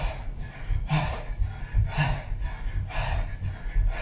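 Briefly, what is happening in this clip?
Heavy breathing during exercise.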